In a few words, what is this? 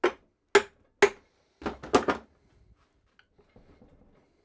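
hammer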